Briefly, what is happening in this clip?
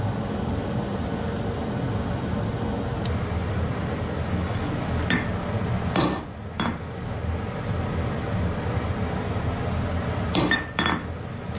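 Hammer striking a steel bar on an anvil.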